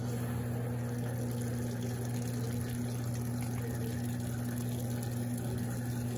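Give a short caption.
Consul Super Cargo CWL10A top-loading washing machine running a spin-and-drain stage between wash and rinse: a steady motor and pump hum with water running as the basket turns the load.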